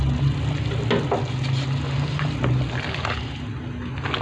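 Chicken broth boiling in a steaming pot: a steady bubbling hiss over a low hum, with a few light clicks scattered through.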